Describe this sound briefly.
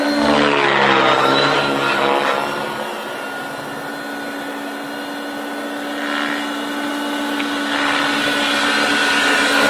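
Align T-Rex 550 electric RC helicopter in flight: the motor and rotor whine steadily.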